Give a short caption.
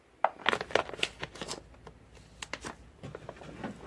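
Handling noise on a workbench: irregular clicks, knocks and rustles as the camera and reloading gear are moved.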